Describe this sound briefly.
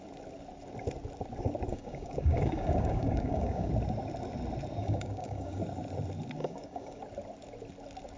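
Scuba regulator breathing heard underwater through a camera housing.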